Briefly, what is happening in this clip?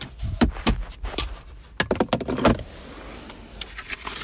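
Long acrylic fingernails tapping, scratching and rummaging among objects in a car's centre console, with small hard items rattling and jangling. The clicks and scrapes come in dense runs with short pauses between them.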